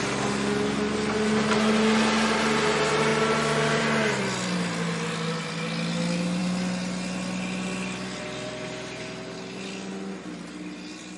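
Motor running with a steady hum. Its pitch drops about four and a half seconds in, then slowly rises, and the sound fades out near the end.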